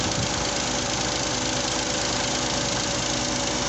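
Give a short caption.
Massey Ferguson 240 tractor's three-cylinder diesel engine running steadily with a steady whine over it, powering a flour mill through its PTO shaft.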